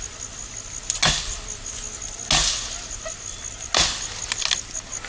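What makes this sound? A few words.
knocks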